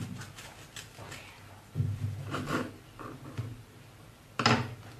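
Serrated knife sawing through a baked cake on a wooden cutting board: faint rasping strokes, with a louder short scrape near the end.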